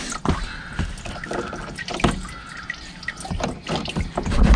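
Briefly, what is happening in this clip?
Antifreeze coolant dripping and trickling from the radiator into a plastic drain pan, with irregular clicks and knocks from pliers working the lower radiator hose's spring clamp.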